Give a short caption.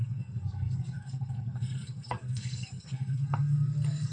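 A hand squishing and kneading raw chicken pieces in an egg and spice marinade, with scattered wet clicks and light taps against a ceramic plate.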